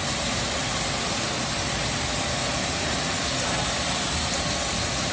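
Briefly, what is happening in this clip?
Snack production-line machinery running: a steady, dense mechanical noise with faint steady whines and no let-up.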